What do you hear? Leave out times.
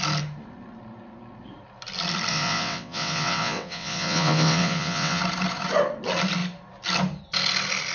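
Hand-held turning chisel cutting into wood spinning on an electric wood lathe: a steady scraping hiss, broken by several sudden brief gaps.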